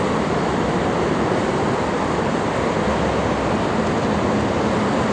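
Steady rush of dense multi-lane freeway traffic, the tyre and engine noise of many cars blending into one even roar.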